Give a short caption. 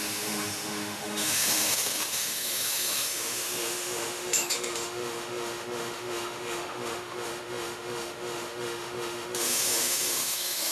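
Electric angle grinders working the steel of truck brake shoes.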